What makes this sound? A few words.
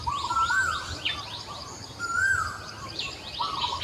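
birds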